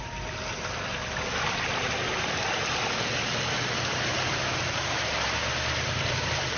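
Supercharged Range Rover V8 running under load while its tyres churn through mud and water, a steady splashing and sloshing that builds over the first second or two above the low note of the engine.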